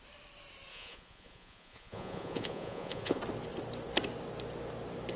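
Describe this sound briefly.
Scattered sharp metallic clicks and taps as a locking face clamp is handled and tightened onto the corner of a pine door frame.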